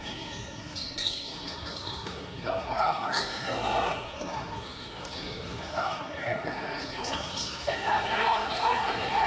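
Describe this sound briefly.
A basketball bouncing on a hardwood gym floor during play, with players' voices calling out, echoing in a large gymnasium.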